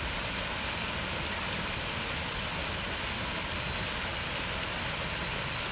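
Large ornamental fountain jet spraying and splashing into its basin: a steady, even rush of falling water.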